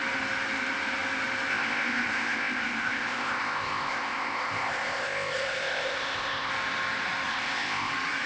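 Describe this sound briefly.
New electric motor on a bulk tank washer pump running steadily, a constant hum with a few fixed tones. It is turning in the right direction but not yet moving water, which the owner puts down to the pipe not yet being full.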